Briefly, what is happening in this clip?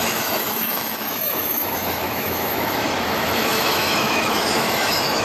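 CSX freight train's cars rolling past close by: a steady loud rumble and clatter of steel wheels on rail.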